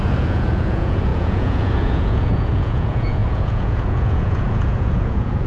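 Steady street traffic noise with a heavy low rumble and no distinct events.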